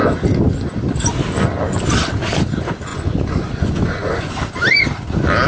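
Red lechwe antelope bleating in distress while African wild dogs bite at it: a wavering call fades out in the first half-second, a short sharp high squeal comes about four and a half seconds in, and a long loud bawl starts near the end.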